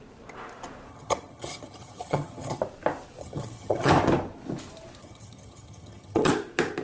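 Hands working at a golf cart's dash panel and wiring: scattered light clicks and knocks, with one loud knock about four seconds in and a quick run of clicks about six seconds in.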